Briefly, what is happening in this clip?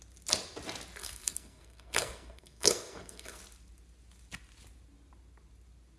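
Hands kneading, stretching and pressing sticky glitter slime with small beads in it, making quick sticky pops and clicks as air pockets break, in irregular runs with a couple of short quiet pauses.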